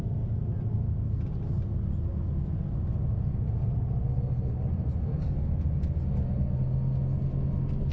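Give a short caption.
Steady engine and road rumble inside a moving bus, with the engine's hum slowly rising and falling in pitch as the bus changes speed.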